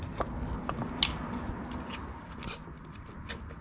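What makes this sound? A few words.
cordless drill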